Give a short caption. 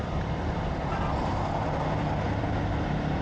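Motorcycle riding at steady speed: a low, even engine hum under road and traffic noise.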